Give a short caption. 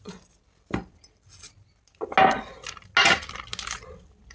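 Plastic ice-cream wrappers crinkling and tearing as they are ripped open and handled, in short irregular rustles.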